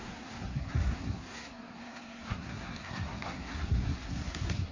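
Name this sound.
wind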